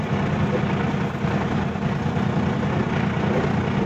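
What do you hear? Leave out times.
Sonalika DI-50 RX tractor's diesel engine running steadily while the tractor drives along, heard close up from the driver's seat.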